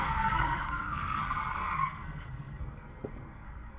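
Car tyres squealing in a hard skid during a near-collision, a wavering high squeal that stops about two seconds in. Under it runs a steady low road rumble.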